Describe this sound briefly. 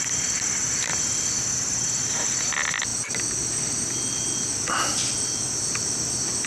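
A steady, high-pitched chorus of insects trilling without a break.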